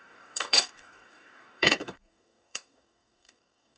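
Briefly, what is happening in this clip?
Kitchen cooking sounds: a few sharp clinks and knocks of glass and utensils against a pot, between stretches of low steady hiss.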